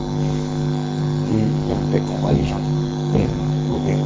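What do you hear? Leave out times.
Steady electrical hum: one constant low tone with a stack of fainter even tones above it, unchanging throughout.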